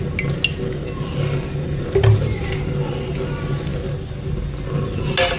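Cooking oil poured from a plastic bottle into a nonstick frying pan: a quiet pour with a few light ticks. A single sharp click near the end.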